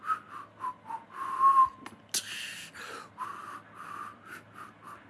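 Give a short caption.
A man whistling and breathing close to the microphone: short wavering whistled notes.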